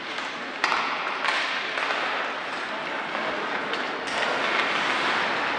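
Ice hockey rink game sound: a steady noisy wash of play and arena background, with one sharp knock about half a second in.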